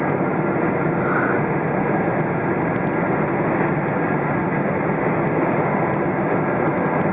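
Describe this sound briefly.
Steady cabin noise inside a Boeing 777-300ER descending to land.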